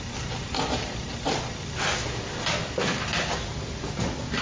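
A few faint, sharp clicks and knocks, about five over the few seconds, as tools and metal parts are handled. No power tool is running.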